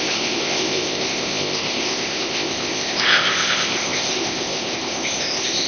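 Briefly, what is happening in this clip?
Two Parallax SumoBot robots' continuous-rotation drive servos whirring steadily as the robots drive and push against each other.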